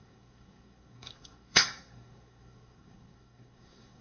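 Plastic flip-top cap of a cleanser bottle snapping, one sharp loud snap about two seconds in with a few faint clicks just before it. Faint rustling near the end.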